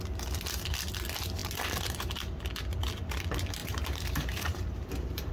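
Crinkling and tearing of a trading-card pack's foil wrapper as it is opened by hand, a dense run of crackles, loudest about one and a half seconds in.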